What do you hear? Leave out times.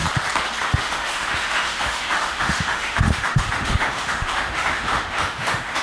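Audience applauding.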